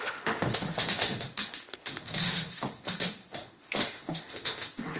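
A dog snuffling and nosing right against the microphone: rapid, irregular rustling and clicking bursts.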